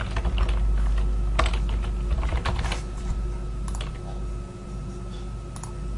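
Keystrokes on a computer keyboard: a quick run of typing over the first three seconds, then a few single clicks, over a steady low hum.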